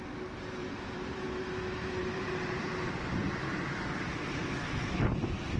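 ČD class 151 (Škoda 65Em) electric locomotive pulling its train away from the platform and passing close by. A steady hum fades about halfway while the rumble and hiss of wheels on rail slowly grow louder.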